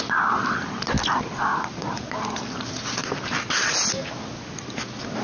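A woman whispering softly in short breathy snatches, with a few faint clicks between them.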